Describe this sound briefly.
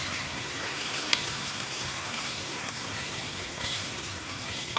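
Chicken pieces in sauce sizzling in a nonstick pan on a gas stove, stirred with a wooden spatula that taps the pan a few times. The sizzle is steady and slowly grows quieter.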